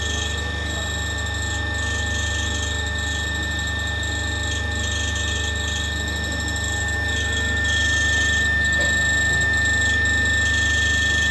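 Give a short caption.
Motor-generator set of a DVDF transformer test bench running under load during the one-minute double-voltage, double-frequency (100 Hz) withstand test.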